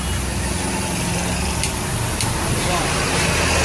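Aerosol can of flammable spray hissing steadily as it is sprayed into the gap between a stretched tyre's bead and the rim, the step before the gas is lit to pop the bead onto the rim. A low rumble of traffic or engines runs underneath.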